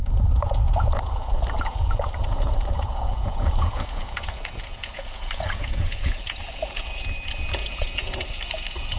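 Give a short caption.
Muffled underwater sound picked up by a camera submerged in the sea: a low, uneven rumble of moving water, with many scattered clicks and crackles throughout.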